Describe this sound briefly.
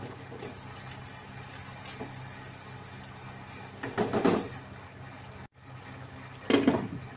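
Beef keema bubbling as it simmers in a pot, over a steady low hum, with a few short louder noises standing out.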